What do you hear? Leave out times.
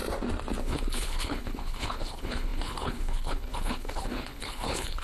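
Freezer frost being bitten and chewed close to a clip-on microphone: a continuous run of crisp, irregular crunching and crackling.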